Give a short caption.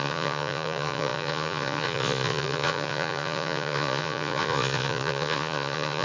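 Truck-mounted borewell drilling rig running under load.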